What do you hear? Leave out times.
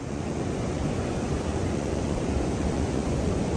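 Ocean surf breaking on a beach, mixed with wind buffeting the microphone.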